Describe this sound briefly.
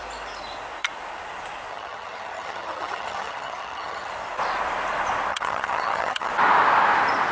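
Steady rushing outdoor background noise with a few faint bird chirps and a couple of soft clicks.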